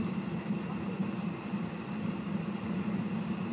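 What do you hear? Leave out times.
Cabin noise of a Cessna Citation X taxiing: its Rolls-Royce AE3007 turbofans and the ground roll make a steady low hum and rumble, with a few faint steady tones above it.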